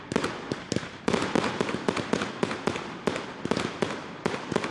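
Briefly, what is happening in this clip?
Professional aerial fireworks going off in a rapid barrage.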